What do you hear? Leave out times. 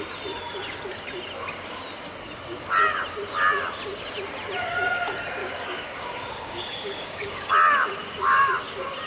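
Dawn chorus of many birds chirping and calling.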